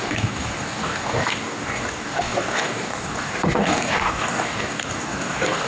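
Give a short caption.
Kayak paddle strokes in calm creek water.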